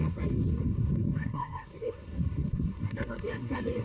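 Several children talking over one another in indistinct, overlapping chatter and exclamations.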